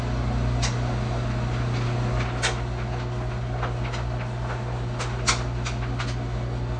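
Shower curtain hooks clicking and scraping along the curtain rod as the curtain is pulled aside, a series of short sharp clicks, over a steady low hum.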